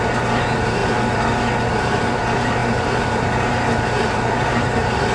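Hottop home coffee roaster running steadily with its fan and drum motor whirring under a constant low hum, beans still heating with no cracks yet, shortly before first crack.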